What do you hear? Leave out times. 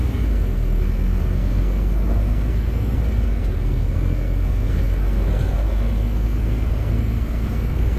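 Scania bus engine and drivetrain heard from inside the passenger saloon while under way: a loud, steady low rumble whose pitch rises and falls several times as the bus speeds up and slows.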